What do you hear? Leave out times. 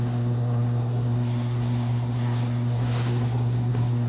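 A steady low hum, with faint rustling and a few light clicks from handling a laptop hard drive.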